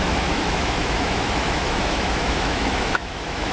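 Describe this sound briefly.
Stream water rushing and cascading over boulders in white-water rapids, a steady full rush with no letup.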